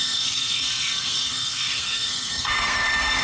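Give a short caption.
Handheld electric hair dryer running steadily, its motor whine over the rush of air.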